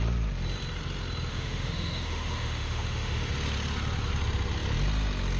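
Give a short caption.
MV Agusta F3's inline-three engine running under a moving rider, a steady note broken by a few short revs that rise and fall.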